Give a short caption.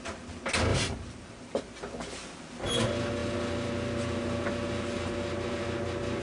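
Knocks and clatter at a top-loading washing machine.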